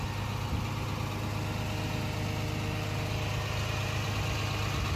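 Komatsu PC210LC-10 excavator's diesel engine and hydraulic pump running steadily, heard up close at the open side compartment.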